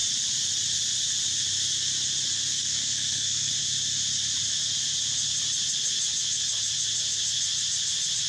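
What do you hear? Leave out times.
Loud, steady, high-pitched drone of an insect chorus, unbroken throughout.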